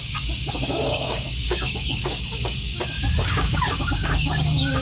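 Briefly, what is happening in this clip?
Appenzeller Spitzhauben chickens clucking now and then over a steady background hiss.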